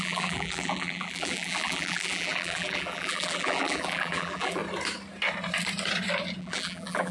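Off-road 4x4's engine running steadily at low revs, with frequent sharp cracks and scraping as branches and undergrowth snap and drag against the vehicle and its tyres while it pushes through the brush.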